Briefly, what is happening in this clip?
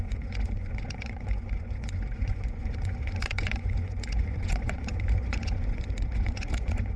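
Kite buggy rolling fast over dry dirt: a steady low rumble from the wheels and the wind on the buggy-mounted microphone, with several sharp knocks from the frame along the way.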